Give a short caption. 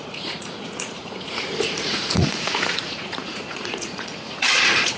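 Chihuahua puppy eating from a plate: faint small clicks of chewing and licking.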